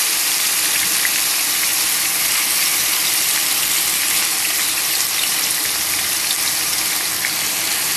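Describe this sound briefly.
Yogurt-marinated chicken tikka pieces sizzling steadily as they pan-fry in hot oil.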